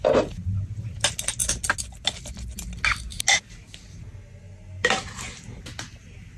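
Slow cooker's glass lid lifted off the crock with a soft knock, followed by a run of quick clicks and taps of kitchen handling, loudest about three and a half seconds in, and another short clatter about five seconds in.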